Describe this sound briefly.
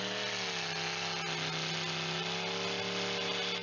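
Mud-drag race engines at full throttle.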